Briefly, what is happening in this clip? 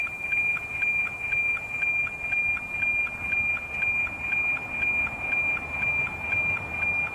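NOAA 19 weather satellite's analogue APT image signal, received on 137.1 MHz with an RTL-SDR and played as audio.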